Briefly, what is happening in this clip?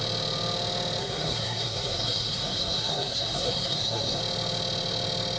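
Tractor engine running steadily with a constant high whine.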